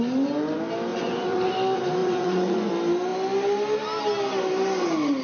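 Drag car's engine revving up and held at high revs for about five seconds while its tyres spin in smoke, then the revs fall away sharply near the end.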